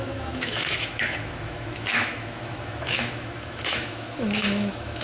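Kitchen knife chopping red onion on a cutting board, in separate strikes about once a second.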